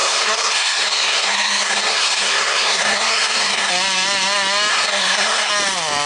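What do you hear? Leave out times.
Chainsaw running under load, cutting into the trunk of a sugar maple.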